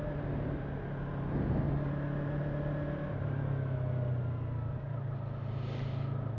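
Yamaha YZF-R3's parallel-twin engine running at steady cruising revs while riding. The engine note drops a little about halfway through and rises again near the end.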